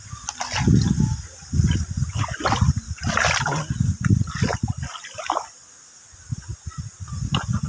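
Shallow muddy water splashing and sloshing as someone wades and works their hands through it, in irregular bursts with a short lull about five and a half seconds in.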